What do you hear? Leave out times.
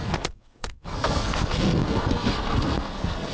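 Wind buffeting the microphone over the low rumble of a vehicle driving.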